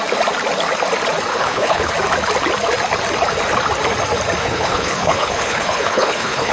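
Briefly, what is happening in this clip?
Mountain stream water flowing steadily, an even rushing sound with no breaks.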